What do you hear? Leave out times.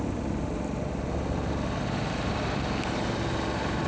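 Cat 330F hydraulic excavator's diesel engine running steadily under load while digging and swinging, its sound swelling and easing with the work.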